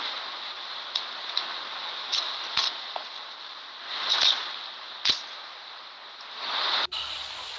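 Steady hiss of a phone voice-note recording with sharp clicks scattered through it, and a brief cut-out about a second before the end.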